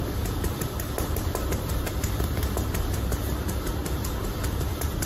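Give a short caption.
Fingers tapping a metal mesh sieve to sift milk powder.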